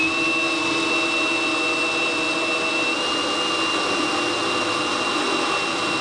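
An electric motor spins up and runs at a steady speed with a high whine, then stops near the end.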